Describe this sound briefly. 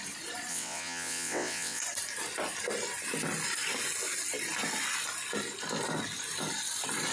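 A wooden spatula stirring chickpeas and sliced onions frying in butter in a pan: sizzling with scraping and short knocks against the pan.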